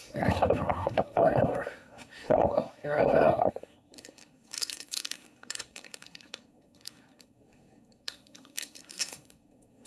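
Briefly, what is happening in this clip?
A foil trading-card booster pack being torn open.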